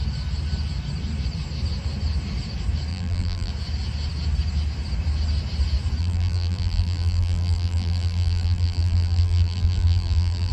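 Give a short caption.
Low rumble of an approaching GE ES44C4 diesel locomotive, growing slowly louder.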